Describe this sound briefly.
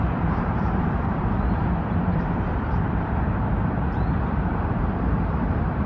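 Steady city ambience: a constant hum of distant traffic.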